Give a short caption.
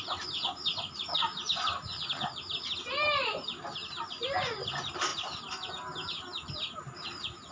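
Chickens clucking in a yard, with a few louder calls that rise and fall in pitch.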